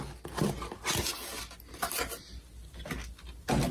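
Short, separate rustles and knocks of packaging being handled on a table: about five in all, the sharpest near the start.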